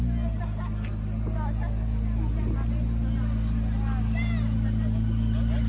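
Ferrari 296's twin-turbo V6 running at a low, steady idle as the car creeps by at walking pace, its pitch dipping slightly just after the start. Chatter from people nearby over it.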